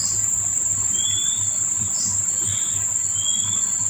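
Mother cat purring while her kittens nurse: a low pulsing about twice a second, under a steady high-pitched whine and a few faint short chirps.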